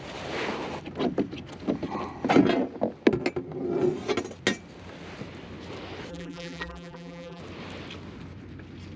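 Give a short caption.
Handling noise aboard a plastic fishing kayak as a caught sheepshead and gear are handled over the deck hatch: scattered knocks, clicks and rustling.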